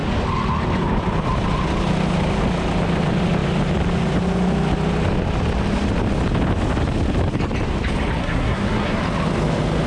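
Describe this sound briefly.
Race car engine running hard without a break, a steady loud drone whose pitch rises and falls a little, over and over, under tyre and road noise.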